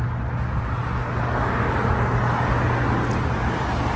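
Street traffic noise with a steady low rumble, a passing car swelling louder about halfway through.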